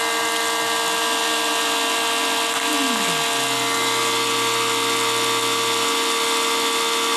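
Several lithium-ion tubular roller-shade motors running together, a mix of steady electric whines and hums. About three seconds in, one tone slides down in pitch and holds lower for a few seconds, and the loudest motor stops near the end.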